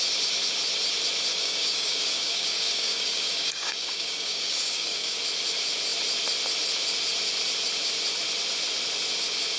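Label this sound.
cicada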